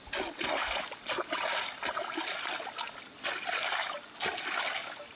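Muddy water splashing and sloshing in a flooded paddy field as a man wades and works the mud by hand, with several sharp wet smacks at irregular intervals.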